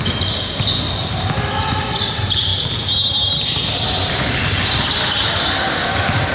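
Basketball bouncing on a gym court during a game, with scattered short high squeaks and voices in the echoing hall.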